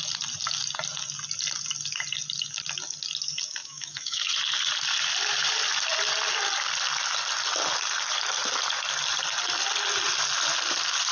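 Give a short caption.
Hot oil sizzling and crackling in a non-stick frying pan, first gently around lemongrass, bay leaves, kaffir lime leaves and galangal.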